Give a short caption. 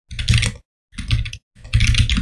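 Typing on a computer keyboard: four quick runs of key clicks with short silent pauses between them.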